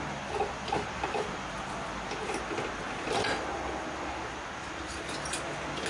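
Hand-cranked slip roll machine rolling a sheet-metal piece, with a few light clicks early and one louder metallic clunk about three and a half seconds in.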